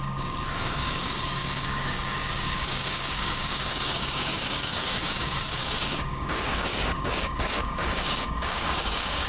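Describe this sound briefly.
Airbrush spraying paint in a hiss.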